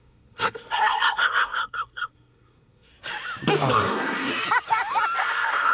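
Edited-in meme sound: a sharp click, then a short burst of high, squeaky voice-like sounds, and from about three seconds in a wheezing, gasping laugh whose pitch wavers up and down.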